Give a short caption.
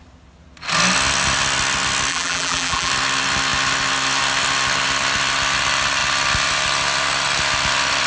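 Dong Cheng corded impact drill hammer-drilling a masonry bit into a concrete block, running steadily at full speed.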